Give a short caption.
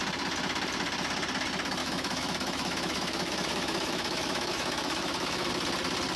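Engine of a homemade kids' mini tractor running steadily with a fast, even pulsing beat.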